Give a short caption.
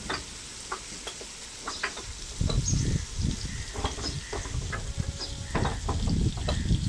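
Small birds chirping in short, scattered calls, a house sparrow among them.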